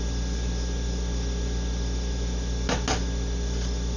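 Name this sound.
hum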